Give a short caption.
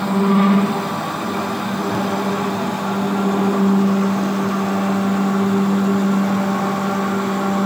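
Horizontal band saw running, its blade cutting through a clamped bundle of eleven metal pipes at once.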